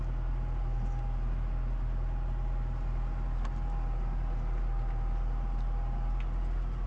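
Valtra tractor's four-cylinder Sisu diesel engine running steadily under load, a low even drone with a faint steady whine above it and a few light ticks.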